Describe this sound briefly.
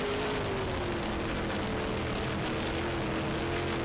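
B-Mod dirt track race car's V8 engine running hard, heard from on board, loud and steady.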